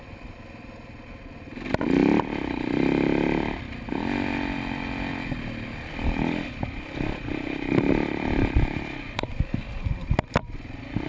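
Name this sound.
dirt bike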